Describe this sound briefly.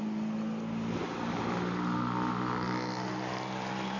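Boeing 737-800 (BBJ2) CFM56-7 turbofans at high thrust on the takeoff roll: a loud jet roar with buzzing fan tones that waver and glide in pitch.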